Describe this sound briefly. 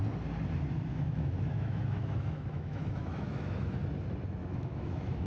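Saloon race cars driving past at racing speed, engines at high revs.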